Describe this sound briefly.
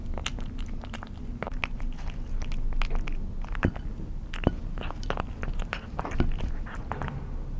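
Kitten eating wet cat food chunks in gravy from a saucer: quick, irregular wet chewing clicks that go on throughout.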